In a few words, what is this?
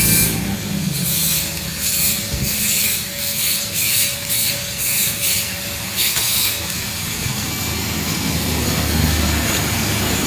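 leaves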